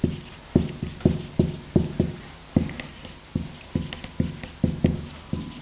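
Marker writing on a whiteboard: a quick string of short taps and strokes as the pen hits and moves across the board, about two to three a second.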